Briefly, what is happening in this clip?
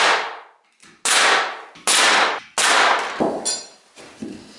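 A series of about a dozen separate knocks and clunks of wooden framing pieces and a window unit being handled and set down on a plywood subfloor.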